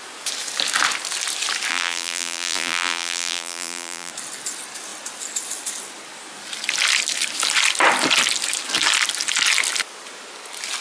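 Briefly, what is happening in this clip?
Julienned radish strips coated in chili seasoning being mixed and handled by hand.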